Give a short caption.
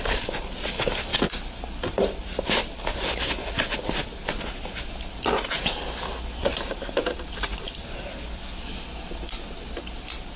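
Kitchen knife slicing a ripe chili pepper pod on a paper plate: scattered soft crunches and clicks as the blade cuts through the flesh and meets the plate.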